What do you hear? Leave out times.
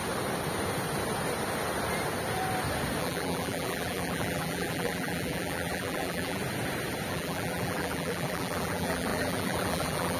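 Muddy floodwater of a swollen river rushing and churning over rocks: a steady, loud wash of water noise.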